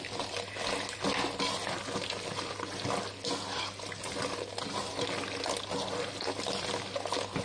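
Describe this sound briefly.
Raw goat lung pieces being mixed with salt, turmeric and ginger-garlic paste in a pressure cooker: faint wet squelching with a few light knocks against the pot.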